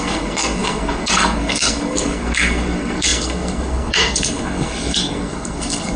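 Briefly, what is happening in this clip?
Chewing and biting on crisp breaded fried pork cutlet.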